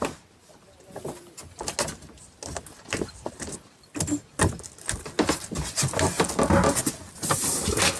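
Irregular knocks, taps and light rattles on the deck of a small fishing boat as a fisherman steps about and handles the fishing line, with one sharp knock about six and a half seconds in.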